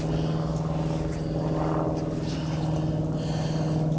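A steady low hum with a few faint, brief swishes.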